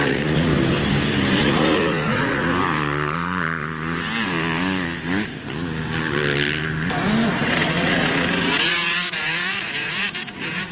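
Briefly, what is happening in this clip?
Several motocross bikes racing, their engines revving up and falling back over and over as they accelerate, shift and back off around the track.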